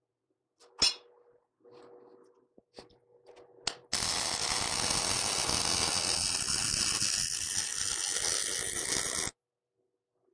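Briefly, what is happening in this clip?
Wire-feed MIG welder arc crackling and hissing as beads are laid on steel, in four separate runs.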